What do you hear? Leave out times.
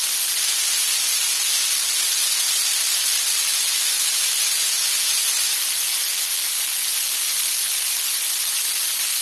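Steady, even static hiss with no other sound and no change in level.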